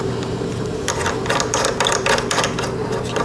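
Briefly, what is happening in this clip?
Rapid clicking and rattling in several short runs, with a few single knocks, as speaker wire is worked into and tightened down in the red plastic-capped binding posts of a Klipsch RP-6000F tower speaker. A steady low hum runs underneath.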